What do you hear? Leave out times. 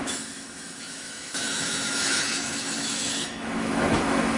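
Table saw cutting quarter-inch MDF.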